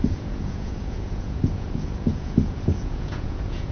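Marker pen writing on a whiteboard: a run of faint short strokes and light taps against the board, several close together in the middle.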